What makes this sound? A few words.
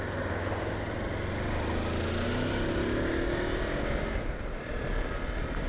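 motorcycle engine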